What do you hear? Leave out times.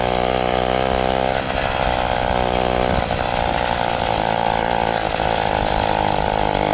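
80cc two-stroke motorized-bicycle engine running under way with a buzzing note that climbs in pitch as the bike gathers speed.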